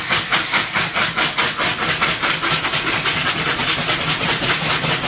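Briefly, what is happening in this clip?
Two R class 4-6-4 'Hudson' steam locomotives working hard double-headed as they pass.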